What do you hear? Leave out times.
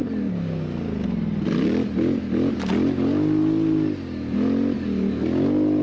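Racing quad's engine revving up and down over and over as the throttle is opened and closed on an off-road course, with a few short knocks and clatters.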